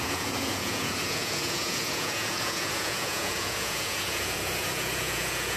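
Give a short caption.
A steady, even hiss that does not change.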